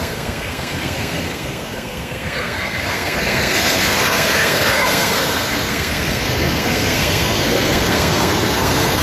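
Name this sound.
ocean waves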